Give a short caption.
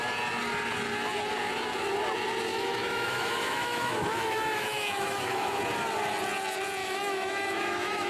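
Pack of small winged dirt-track race cars running at high revs around the oval, several engines buzzing over one another.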